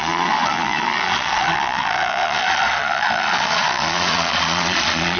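Chevrolet Lumina doing a burnout: engine revving hard while its spinning tyres squeal steadily on the tarmac. Near the end a loud tone sweeps up and back down over about a second.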